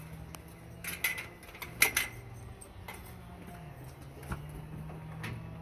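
Galvanized chain-link gate being swung shut and latched: a few rattling knocks about a second in, then a louder metal clank about two seconds in. A low steady hum runs underneath.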